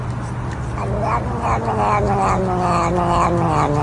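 Long-haired cat giving a long, wavering yowl while it chews on a finger. The yowl starts about a second in, its pitch slowly sinks, and it pulses about three times a second.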